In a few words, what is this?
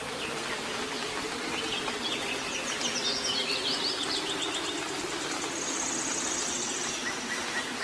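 rain and birds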